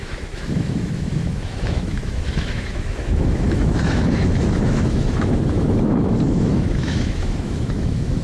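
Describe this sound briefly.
Wind buffeting an action camera's microphone together with the skis of a ski bike scraping and hissing over an icy slope during a descent.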